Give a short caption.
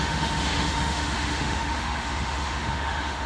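Double-stack intermodal freight cars rolling past on steel rails.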